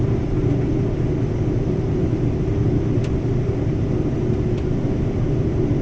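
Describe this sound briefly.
Combine harvester running steadily while harvesting soybeans and unloading through its auger into a grain cart alongside, with a few faint clicks.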